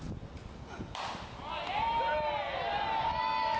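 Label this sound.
catcher's mitt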